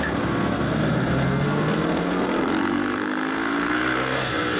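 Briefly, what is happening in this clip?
Motorcycle engine revving up and dropping back again and again as it accelerates out of and slows into the bends, with wind rushing over the microphone.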